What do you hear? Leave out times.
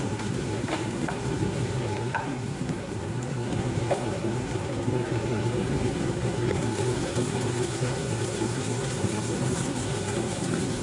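Onion chunks, garlic and green bell pepper sizzling as they fry in oil in a non-stick pan. A spatula stirs them, with scattered light clicks and scrapes against the pan. A steady low hum runs underneath.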